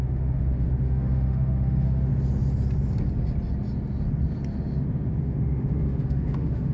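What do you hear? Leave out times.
Car engine and road noise heard from inside the cabin of a moving car.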